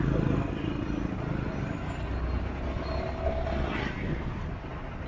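Street traffic noise heard from a motorbike riding through city traffic: a steady mix of engines and road rumble.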